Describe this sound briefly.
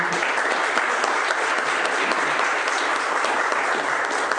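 Audience applauding.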